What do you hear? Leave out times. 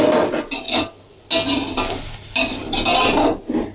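A metal slotted spatula scraping and stirring chopped vegetables against the inside of an aluminium cooking pot, in three stretches of scraping. The vegetables sizzle underneath now that the added chicken stock has cooked off.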